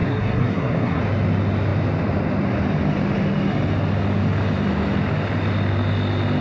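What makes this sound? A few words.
turboprop aircraft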